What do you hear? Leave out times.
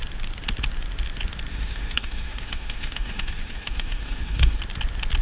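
Wind buffeting the microphone of a bicycle-mounted camera on a fast mountain descent: a steady, uneven low rumble, with many small irregular clicks and rattles over it.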